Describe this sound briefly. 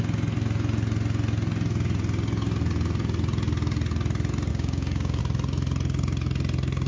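A 2005 Triumph Rocket III's 2.3-litre inline three-cylinder engine idling steadily just after a cold start, through an open-style muffler with only a light baffle.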